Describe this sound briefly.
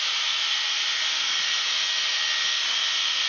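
Electric sheep-shearing handpiece running steadily with a high buzz as it cuts through a ram's wool.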